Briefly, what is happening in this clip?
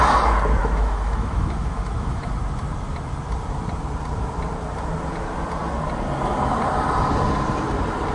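Road traffic passing a parked car: a steady low rumble.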